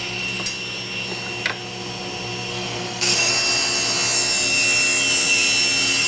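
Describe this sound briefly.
Power saw running and cutting the corners off square walnut stock.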